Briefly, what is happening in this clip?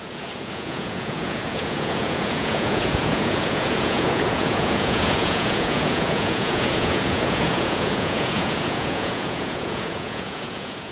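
Rushing whitewater of a small river pouring over icy ledges and rapids.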